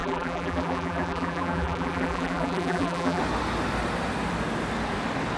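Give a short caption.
Steady city road traffic: cars running past on a street, with no single vehicle standing out.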